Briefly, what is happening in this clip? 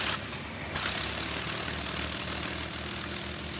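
P-51D Mustang's Packard Merlin V12 engine starting.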